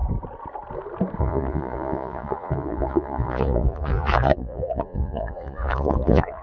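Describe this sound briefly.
Pool water gurgling and splashing around a camera dipping in and out of the water: muffled underwater bubbling broken by sudden splashes.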